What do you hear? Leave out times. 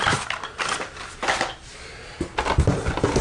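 Hot Wheels blister packs and their cardboard case being handled.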